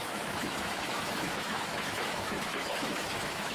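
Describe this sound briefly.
Heavy hail falling, a steady, dense patter of countless small stones striking the ground, cars and roofs.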